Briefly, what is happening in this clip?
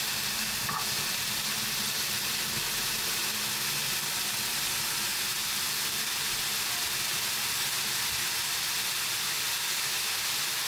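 Diced bacon sizzling steadily in a frying pan as it is stirred with a wooden spoon, with scattered short clicks and pops over the hiss of the fat.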